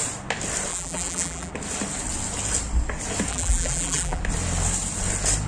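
Hands kneading a wet meatball mixture of breadcrumbs and egg, worked by feel to check it is not too wet: faint, irregular soft ticks with one sharp tap near the end.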